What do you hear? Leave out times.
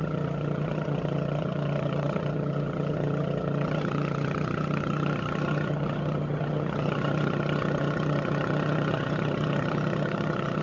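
Yamaha SR400's single-cylinder four-stroke engine, fitted with a Goods tapered cone slip-on muffler, running under way with a steady exhaust note that dips briefly and picks up again a few times.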